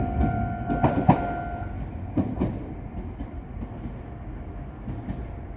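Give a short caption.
Iyo Railway electric train running past, with a steady whine from its VVVF inverter traction control and wheels clacking over rail joints.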